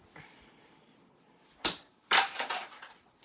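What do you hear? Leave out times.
Sharp household clattering knocks.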